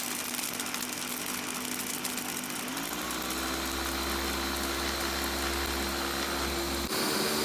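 Ninja countertop blender running on high speed, crushing ice into an almond and milk drink: a loud, steady motor whine over the churning of the jar. The motor's pitch steps up about a third of the way through, and the sound changes abruptly near the end.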